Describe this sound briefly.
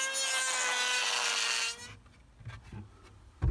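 Handheld corded electric power tool running and cutting wood.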